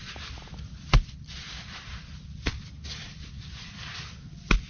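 Bare hands digging and scraping in damp mud and clay, with three sharp knocks or thuds spaced a second and a half to two seconds apart.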